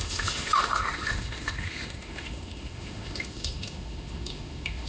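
Water trickling and dripping faintly as it is poured from a glass bowl of soaked rice into a small steel tumbler, fading out after about two seconds into a few scattered drips.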